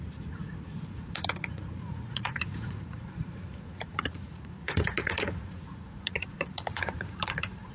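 Computer keyboard typing in short bursts of keystrokes, with the densest flurry about four and a half seconds in.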